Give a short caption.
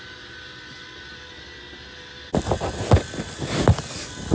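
Robot vacuum running with a faint, steady whir of several held tones over a low hum, with scattered soft clicks.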